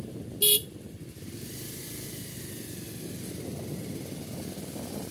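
A road vehicle on the move: steady engine, tyre and wind rumble, with one short horn beep near the start.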